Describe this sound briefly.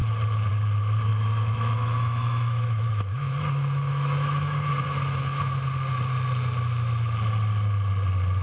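Kawasaki ZRX1200 motorcycle's inline-four engine heard from on board while riding. The engine note rises and falls with the throttle.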